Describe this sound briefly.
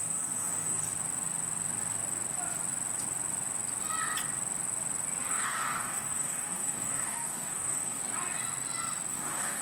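Insects' steady high-pitched drone.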